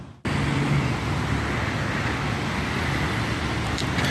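Steady outdoor ambient noise, an even hiss with some low rumble, after a brief cut-out to silence in the first half second.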